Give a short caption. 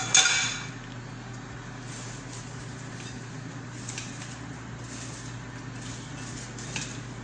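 A frying pan and a metal utensil clink together as caramel is scraped out of the pan.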